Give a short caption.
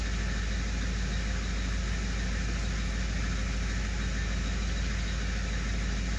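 Diesel truck engine idling steadily, a low even sound with no change in speed.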